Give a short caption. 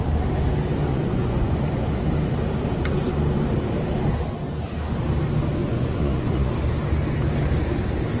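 Steady low mechanical drone of running machinery.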